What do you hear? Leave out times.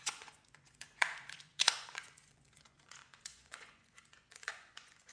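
Packaging around a stick of soft pastel being crinkled and torn open by hand: a long run of irregular crackles and rips.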